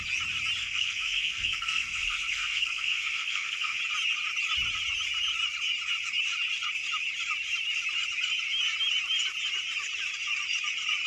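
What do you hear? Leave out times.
A large flock of young domestic ducks quacking all at once, a dense, unbroken chorus of many overlapping calls.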